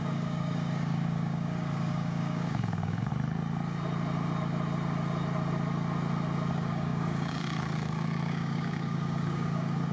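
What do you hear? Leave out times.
Vermeer SC30TX tracked stump grinder's engine running steadily at high speed while its cutter wheel grinds a stump into chips.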